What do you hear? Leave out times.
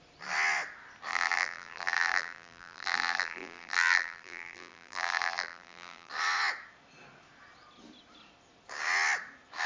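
House crow (Corvus splendens) cawing over and over.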